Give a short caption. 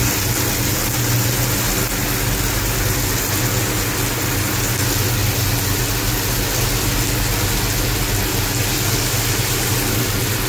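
Onion-tomato masala sizzling steadily in a pan while a metal spatula stirs it.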